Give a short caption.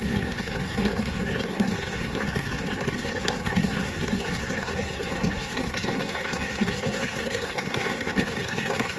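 Water running in a steady, unbroken rush at a fish pond.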